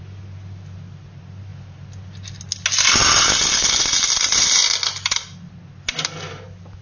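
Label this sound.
popcorn kernels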